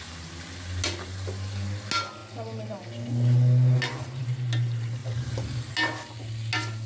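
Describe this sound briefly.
A spatula stirs chicken wings in a sauce in a black iron wok, with repeated uneven knocks and scrapes against the pan over a sizzle of frying.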